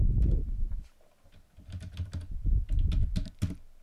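Typing on a computer keyboard: a loud knock right at the start, then a quick run of separate keystrokes in the second half.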